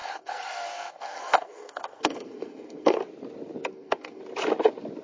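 A cordless drill runs in short bursts into the rim of a plastic trash can during the first second. After that come scattered plastic scrapes and sharp clicks as parts are fitted to the can by hand.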